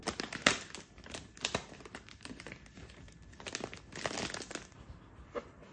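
Thin plastic film packaging crinkling as it is handled and pressed, in irregular bursts, with a light tap near the end.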